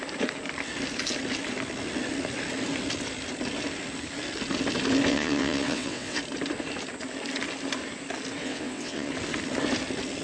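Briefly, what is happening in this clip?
Ibis Ripley mountain bike rolling along a dirt singletrack.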